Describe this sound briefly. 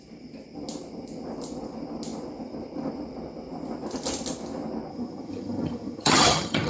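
Oxyfuel torch being readied and lit to heat a steel cutter for hardening.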